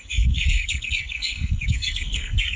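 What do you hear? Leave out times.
A flock of purple martins chattering in flight: a rapid run of short, high chirps.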